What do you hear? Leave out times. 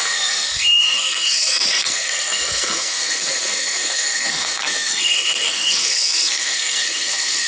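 River water running and trickling steadily, with a thin high whine above it that comes and goes.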